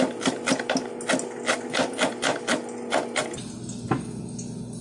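Chef's knife rapidly chopping celery leaves on a plastic cutting board: an even run of sharp knocks, about four a second, that stops about three and a half seconds in, followed by one more chop.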